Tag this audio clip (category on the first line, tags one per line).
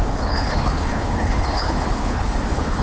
Soundscapes > Nature
artistic-intervention
alice-holt-forest
sound-installation
nature
soundscape
field-recording
modified-soundscape
natural-soundscape
raspberry-pi